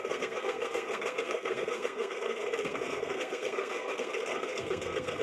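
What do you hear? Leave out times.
A metal tin rattled rapidly and continuously to scare sparrows off ripening rice.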